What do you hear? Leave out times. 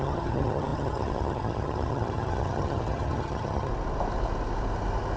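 A car being driven, with a steady low rumble of road and engine noise.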